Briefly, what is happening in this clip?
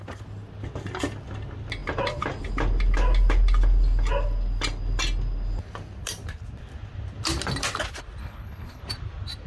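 Metal parts and tools clinking and knocking as they are handled.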